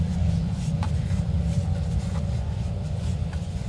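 Soft rubbing and rustling of chenille yarn being wrapped by hand around the pegs of a plastic round knitting loom, with a few faint clicks, over a steady low hum.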